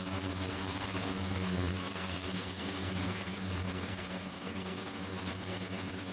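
Ultrasonic cleaning tank running: a steady low hum with a strong high-pitched hiss over it.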